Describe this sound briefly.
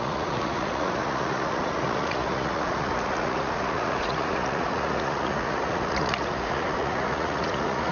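Fast, shallow river rushing over a stony bed: a steady, even rush of water with a few faint ticks.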